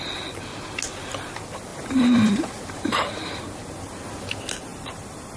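Kissing sounds: soft lip and breath noises, with a brief hummed voice sound about two seconds in. About three-quarters of the way through comes a quick double click of a wall light switch being flipped off.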